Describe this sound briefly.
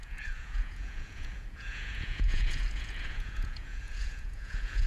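Boots crunching and sliding down loose scree on a steep descent, with stones shifting underfoot and irregular heavy footfalls.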